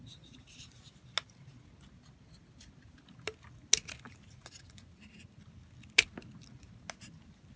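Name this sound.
knife cutting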